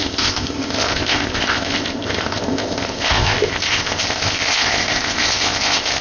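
Clear plastic packaging crinkling and rustling as it is handled and opened by hand, with a few louder crackles, the first about halfway through.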